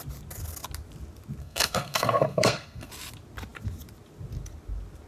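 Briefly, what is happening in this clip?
Scissors snipping through a cardboard sticker package.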